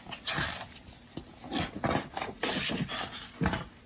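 A page of a large hardcover picture book being turned and smoothed flat by hand: a few paper swishes and rustles with soft taps against the book.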